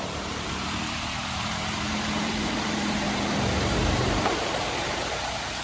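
Scooter running over a rough, broken road, with wind and road noise. A low engine hum swells to its loudest about four seconds in, then eases.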